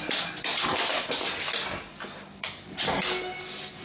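Two dogs, a pit bull and a Staffordshire bull terrier, play-fighting: irregular scuffling and sharp clicks of paws and jaws on a wooden floor, with a brief lull about halfway through.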